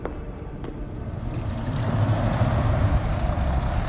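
A couple of footsteps on a hard floor, then a low rumbling whoosh that swells up over about two seconds and cuts off abruptly at the end.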